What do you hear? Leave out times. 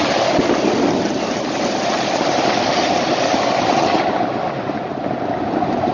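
Stadium pyrotechnics, with massed flares and spark fountains, make a continuous rushing hiss over the noise of a large crowd of football supporters.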